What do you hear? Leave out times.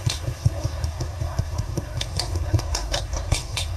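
Small glass jar of pumpkin pie spice being shaken and tapped to get the spice out.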